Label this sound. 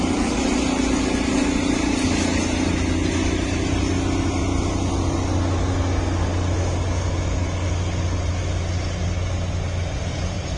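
diesel locomotive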